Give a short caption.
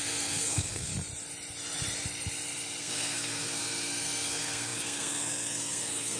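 Steady hiss of a soft-wash spray wand jetting cleaning solution onto clay barrel roof tiles, over a constant low hum.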